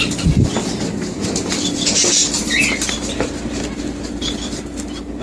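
Scattered rustling, light taps and clicks of small dogs' claws pattering about on a wooden floor, mixed with phone-handling noise, with a low thump about half a second in.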